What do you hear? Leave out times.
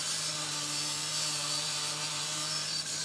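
Firefighter's power cut-off saw cutting into the metal of a burned-out car.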